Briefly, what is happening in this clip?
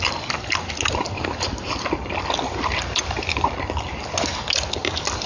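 Several people eating spicy braised chicken and webfoot octopus: close chewing and biting, with irregular sharp clicks and smacks.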